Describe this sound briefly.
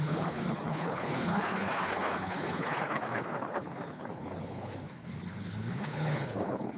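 Off-road vehicle engine running and revving.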